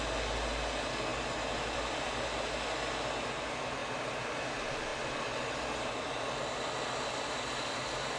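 Hot air rework gun blowing a steady hiss of hot air onto a circuit board, reflowing the solder under a chip. A low hum underneath fades out about a second in.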